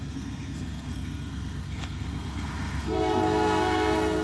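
Norfolk Southern GE Dash 9 diesel locomotive passing close by with a steady low rumble. About three seconds in it sounds one horn blast of about a second and a half, several tones together.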